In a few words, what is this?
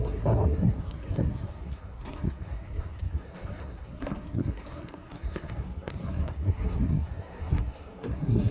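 footsteps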